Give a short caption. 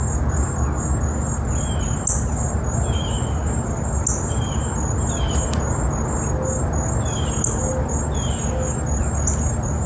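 A steady, high, finely pulsing insect trill.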